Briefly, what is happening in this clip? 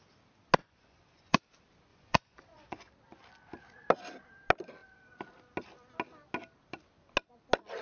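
Sharp chopping strikes of a blade on a wooden stump.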